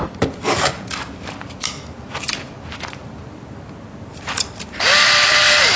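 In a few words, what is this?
drill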